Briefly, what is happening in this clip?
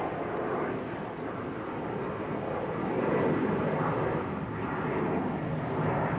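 Aircraft engine noise.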